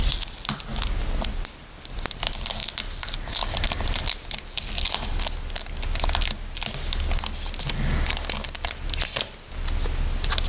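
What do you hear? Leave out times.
Clear cellophane wrap on a small cardboard cologne box being picked at and peeled off by fingers, crinkling and crackling in irregular bursts with many small sharp clicks.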